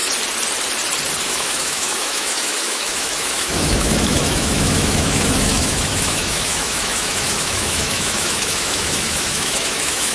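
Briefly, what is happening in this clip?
Steady heavy rain.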